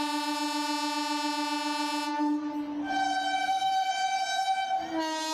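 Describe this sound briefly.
Train horn sounding in long, steady, loud tones.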